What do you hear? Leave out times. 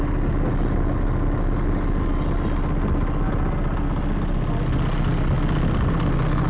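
Motorboat engine running loud and steady at an even speed, with no change in pitch.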